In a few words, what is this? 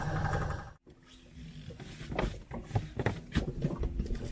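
engine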